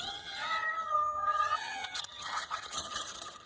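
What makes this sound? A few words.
cat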